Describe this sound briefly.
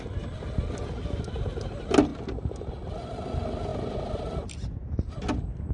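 FTX Hi-Rock 1/10-scale RC crawler's electric motor and gears whining as it crawls over rock.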